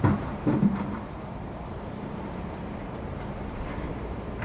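Hydraulic excavator's diesel engine running steadily while it works its bucket in a shallow river. A few loud knocks come in the first second, as the bucket and arm work in the stony riverbed, and another sharp knock comes near the end.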